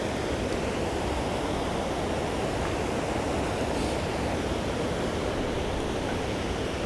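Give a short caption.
Water pouring over a low dam spillway into the river below: a steady rushing noise.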